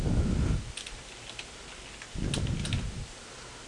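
Computer keyboard typing: keystrokes in two short runs as a line of code is entered.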